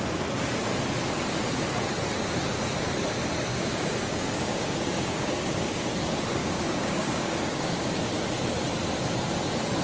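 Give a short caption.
Steady rush of the Dudh Dhara waterfall, a small fall of about 10 m on the Narmada river, water pouring over rock.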